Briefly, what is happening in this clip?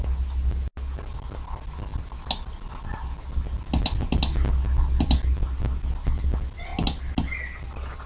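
Scattered clicks of a computer mouse.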